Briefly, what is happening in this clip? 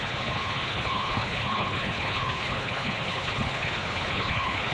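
Grain-elevator loading machinery running steadily while grain pours through the spout into a covered hopper railcar, a constant rumble and hiss.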